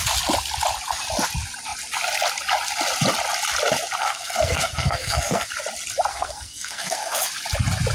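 Legs wading through shallow, muddy swamp water: irregular splashing and sloshing with each step. It stops abruptly near the end.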